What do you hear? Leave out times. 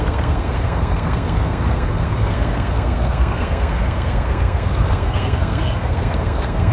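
Steady low outdoor background noise.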